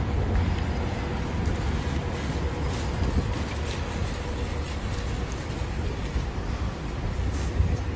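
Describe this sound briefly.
Town street ambience: a steady low rumble of road traffic with passers-by talking in the background.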